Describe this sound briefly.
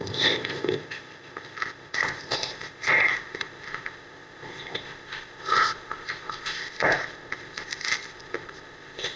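Knife chopping pecans on a wooden cutting board.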